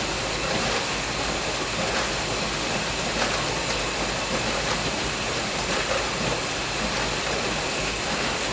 425 Highway 1 W - Dishwasher
This is a recording of a dishwasher running.